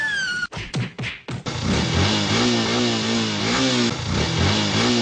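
Motorcycle engine revving in even throttle blips, its pitch rising and falling about one and a half times a second, after a few sharp knocks about half a second in.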